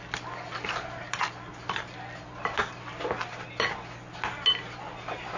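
A metal spoon stirring a thick flour-and-cornmeal batter in a glass mixing bowl, clinking against the glass in short, irregular taps about once or twice a second.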